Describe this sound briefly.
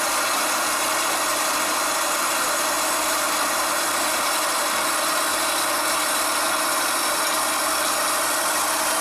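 Vertical bandsaw running steadily, its motor and the freshly welded blade giving a loud, even hum and hiss.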